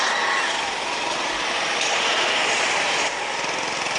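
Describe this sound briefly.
Street traffic: motorbikes and cars passing, a steady hum of engines and tyres.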